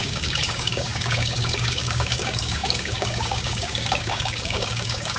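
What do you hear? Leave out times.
Water trickling steadily into a garden koi pond, with a low steady hum underneath.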